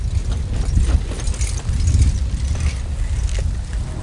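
Wind buffeting the microphone in a low, gusting rumble, with scattered light clicks and rattles as the loaded touring bicycles roll over the level crossing.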